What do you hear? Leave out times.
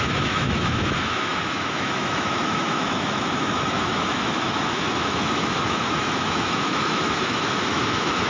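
Floodwater released through a dam's spillway gates, crashing and churning below: a loud, steady rush of white water.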